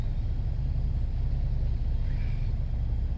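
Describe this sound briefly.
Fishing boat's engine running steadily, a continuous low drone.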